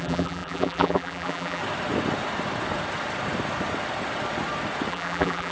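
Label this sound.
traffic noise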